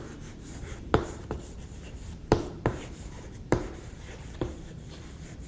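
Chalk writing on a chalkboard: quiet scratching of the chalk stick across the board, broken by several sharp taps as the chalk strikes the surface at the start of letters.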